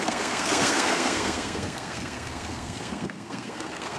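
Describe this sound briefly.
Low rumble of a high-speed catamaran ferry's engines and the rush of its wake and choppy water as it passes close by, with wind buffeting the microphone in gusts.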